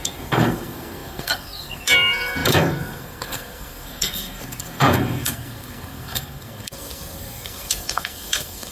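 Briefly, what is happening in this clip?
Wooden spoon knocking and scraping against a metal pot while sliced onions fry in it with a light sizzle, along with the clink of metal pans moved on the grill grate.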